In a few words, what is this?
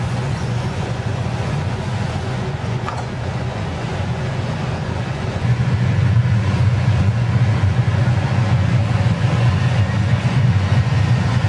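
workshop machinery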